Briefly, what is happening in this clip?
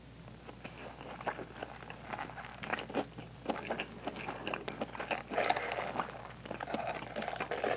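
Crunching and chewing of deep-fried, breadcrumb-coated hanpen (soft fish cake) filled with cheese.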